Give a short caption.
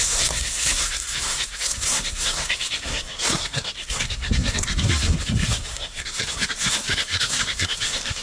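Corgi panting, with its breaths coming in a quick, even run.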